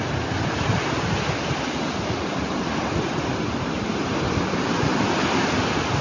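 Surf washing in and out on a sandy beach, a steady rushing hiss, with wind buffeting the microphone in uneven low gusts. It cuts off abruptly at the end.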